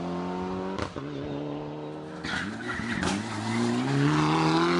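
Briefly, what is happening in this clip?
Rally cars on a tarmac stage driven hard one after another, engines revving up through the gears and dropping at each shift, again and again, with tyre squeal and several sharp cracks.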